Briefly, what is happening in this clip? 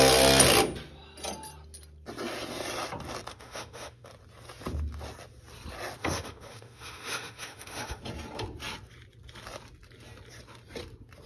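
Cordless Makita impact driver hammering in bursts on a lower control arm bolt that is seized in its bushing.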